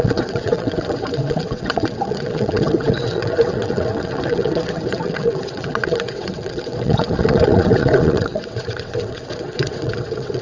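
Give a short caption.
Underwater sound of a scuba diver's breathing.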